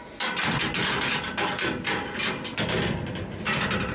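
A dense run of clattering knocks and rattles, starting about half a second in and going on for over three seconds.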